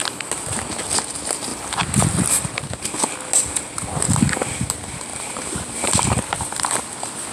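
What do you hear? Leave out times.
Footsteps on a forest floor, crunching through dry leaf litter and dead twigs, with irregular sharp snaps of sticks underfoot.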